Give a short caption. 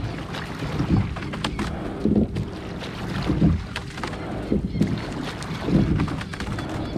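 Rowing boat under way.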